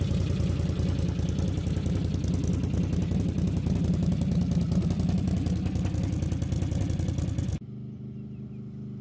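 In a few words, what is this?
ATV engine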